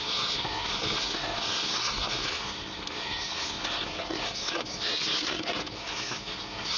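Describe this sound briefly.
Axial SCX10 RC rock crawler climbing over rock and loose dirt: its small electric motor and geared drivetrain whine, rising and falling in pitch. The tyres scrabble and crunch over stones, with several louder bursts of scraping and rattling.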